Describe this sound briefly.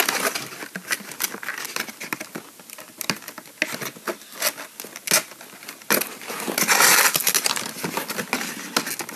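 A cardboard toy box being handled while its plastic twist ties are worked loose: irregular clicks, scrapes and rustling of cardboard.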